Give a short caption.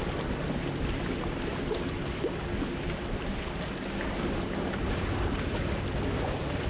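Wind buffeting the microphone over small waves washing against shoreline boulders, with a faint steady low hum underneath.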